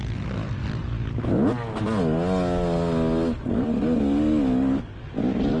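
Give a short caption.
KTM 250 two-stroke motocross engine at race pace, heard over wind and dirt noise on a helmet camera.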